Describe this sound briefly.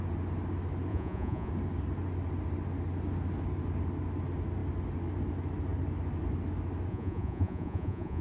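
Irish Rail Class 2800 diesel railcar running at steady speed, heard from inside: a constant low drone and rumble that holds even throughout.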